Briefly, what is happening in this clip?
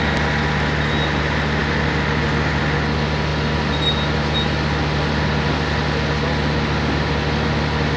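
Steady engine drone of a horizontal directional drilling rig's power unit driving the pit drill during the pipe return, even in level throughout.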